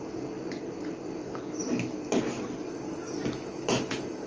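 A few small, sharp clicks and ticks of a small tool prying at the side plate of a baitcasting reel, the two clearest about two and a half and four seconds in, over a faint steady hum.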